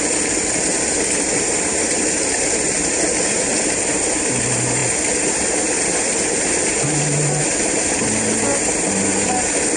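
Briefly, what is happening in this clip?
Small spinning reel being cranked steadily as a lure is retrieved, a faint mechanical whirr and ticking under a steady low hiss of outdoor background noise.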